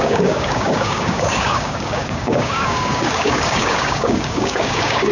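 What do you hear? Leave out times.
Water slapping against the hull of a small boat, with irregular knocks and wind on the microphone.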